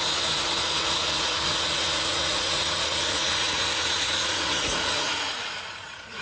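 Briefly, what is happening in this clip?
Electric rotary hammer with a chisel bit chipping old plaster off a masonry wall.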